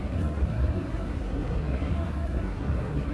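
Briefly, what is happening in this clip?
Passenger train rolling slowly, heard from inside the carriage: a steady low rumble with a few faint clicks.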